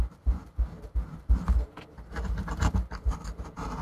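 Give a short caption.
Irregular scraping and rubbing with light knocks and taps as fingers pick and rub sticky adhesive residue off the inside of an opened iMac's housing.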